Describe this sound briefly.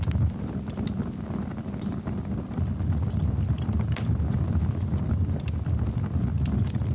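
Wood logs burning in a fireplace: irregular sharp crackles and pops over a steady low rumble of the fire.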